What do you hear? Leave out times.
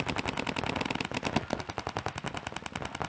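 Paintball marker firing a rapid, steady stream of shots.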